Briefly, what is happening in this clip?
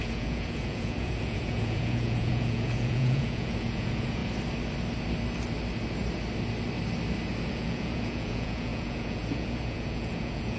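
Steady low outdoor background rumble with a faint hum.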